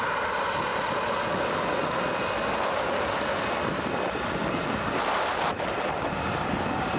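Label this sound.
jet engine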